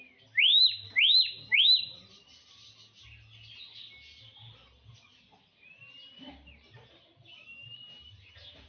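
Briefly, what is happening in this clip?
Hill myna calling.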